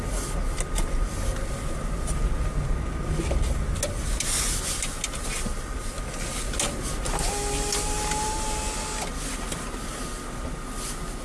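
Steady low engine and road rumble inside a moving car at night, with scattered light clicks. About seven and a half seconds in, a flat tone sounds for about two seconds.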